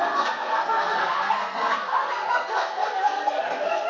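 Theatre audience laughing, a continuous mix of many chuckles and snickers.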